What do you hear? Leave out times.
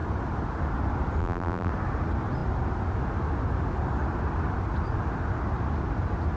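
Steady low background noise of an outdoor recording.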